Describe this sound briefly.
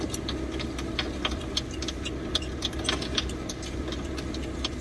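Scattered, irregular light clicks and ticks over a steady low hum.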